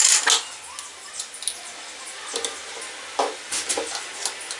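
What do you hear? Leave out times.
Clicks, taps and scrapes of plastic faucet-cartridge parts, a plastic jar of petroleum jelly and a screwdriver being handled on a tabletop.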